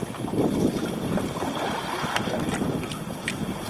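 Wind and water noise aboard a boat at sea: an uneven rushing haze, with a few faint sharp clicks.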